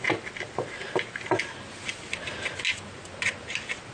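About a dozen light, irregular clicks and taps of small plastic parts being handled: the pink top and base of a mini desk vacuum taken apart and set down on a wooden table.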